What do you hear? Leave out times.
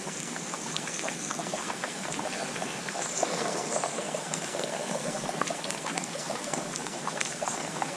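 Small woodland trout stream trickling and gurgling over a shallow riffle.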